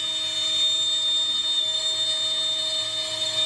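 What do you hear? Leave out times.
CNC router spindle cutting 3/4-inch particle board at 100 inches per minute: a loud, steady, high-pitched whine made of several held pitches.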